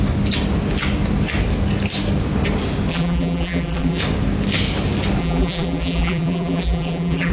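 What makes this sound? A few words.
chewing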